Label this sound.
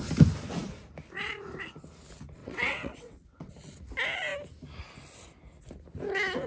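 cat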